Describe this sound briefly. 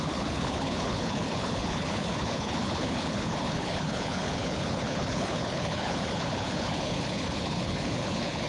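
Waterfall.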